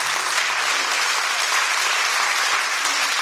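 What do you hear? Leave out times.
Congregation clapping and applauding, a dense, steady run of many hands that is louder than the preaching around it.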